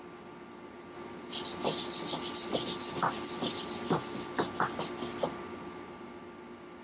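Micro servos (Tower Pro MG90S) of a Raspberry Pi hexapod robot whirring in quick bursts as it steps, starting about a second in and stopping about four seconds later, with its aluminium feet tapping on a hardwood floor. A faint steady hum before and after.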